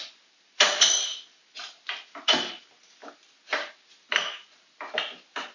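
Irregular metal clinks and knocks as a brake caliper, its mounting plate and spacers are worked onto a motorcycle's rear axle: about ten separate strikes, some with a brief metallic ring.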